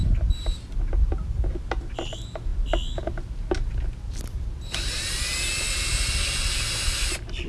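Cordless drill/driver backing bolts out of the lid of a Lectrasan marine toilet treatment unit. It runs in short bursts with clicks between them, then in one longer run of about two and a half seconds, its whine rising as it spins up.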